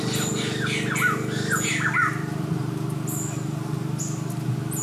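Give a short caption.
Small birds chirping in quick repeated series, in several bouts, over a steady low hum.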